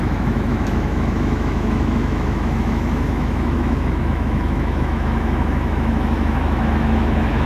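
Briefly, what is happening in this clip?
Scania R 450's 13-litre straight-six diesel engine idling steadily, heard from inside the cab as a low, even hum.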